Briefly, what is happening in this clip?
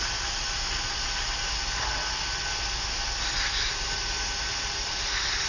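Air-powered vacuum brake bleeder hissing steadily, with a faint whistle, as it sucks the old brake fluid out of a Harley Sportster's front brake master-cylinder reservoir.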